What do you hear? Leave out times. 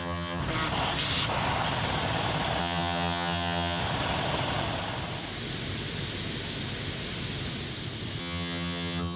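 A vehicle driving, its engine and tyres running steadily with a low rumble.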